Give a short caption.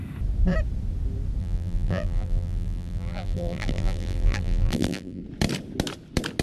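Canada goose honks over a low wind rumble on the microphone.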